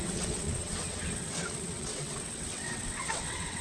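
Footsteps swishing through grass, with a few faint short chirps and a thin steady high whine behind them.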